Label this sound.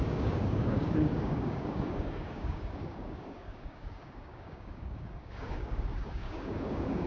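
ocean waves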